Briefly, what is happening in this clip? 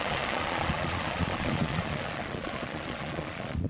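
Storm floodwater pouring over a ledge and rushing down a flooded street: a loud, steady rush.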